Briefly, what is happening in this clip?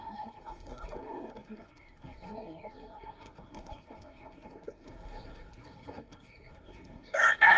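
Ayam Cemani chickens clucking, with many short calls throughout.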